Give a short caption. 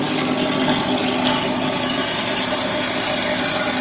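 Steady drone of a passing river cargo barge's diesel engine.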